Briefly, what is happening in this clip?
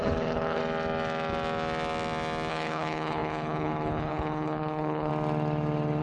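Biplane's piston engine and propeller droning in flight overhead.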